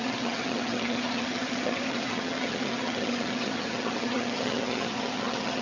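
A steady background hum: an even hiss with a constant low tone and a fainter higher tone, unchanging throughout, like a small motor or fan running.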